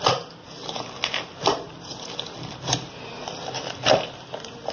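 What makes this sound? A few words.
slime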